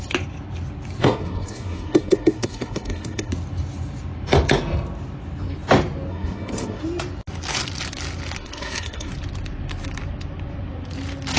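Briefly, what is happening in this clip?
Hands working with kitchen items: sharp clicks and knocks from a spice bottle and its cap.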